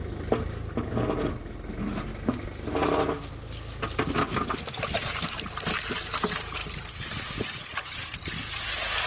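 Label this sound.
water pouring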